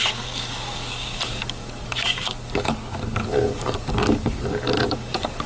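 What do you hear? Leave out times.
Handling noise.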